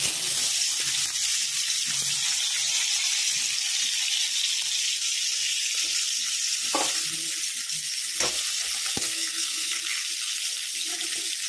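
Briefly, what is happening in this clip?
Pieces of pointed gourd (potol) frying in hot oil in a metal kadai: a steady sizzling hiss, with occasional short knocks and scrapes of a spatula turning them in the pan.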